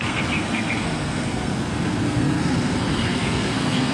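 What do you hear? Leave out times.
Outdoor ambience.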